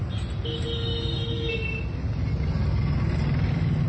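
Street traffic rumbling steadily, swelling as a vehicle passes near the end, with a short high tone lasting about a second from roughly half a second in.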